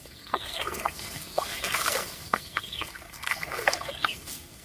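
Irregular small splashes and rustles of someone moving through shallow muddy water and brush, with a few short water plinks.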